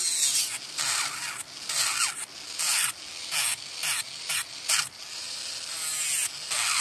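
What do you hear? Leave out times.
Electric nail drill (e-file) buzzing as its bit grinds gel top coat off an acrylic nail, with many short scraping strokes as the bit is pressed on and lifted.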